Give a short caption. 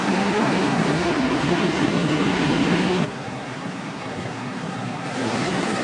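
Steady rushing and roaring of a rocky brook's cascades, white water tumbling over stones. The level steps up and down abruptly several times.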